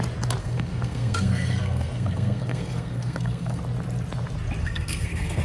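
Hot pot broth bubbling, with liquid sloshing and small clicks as a ladle stirs and lifts pieces out of the pot. A steady low hum runs underneath.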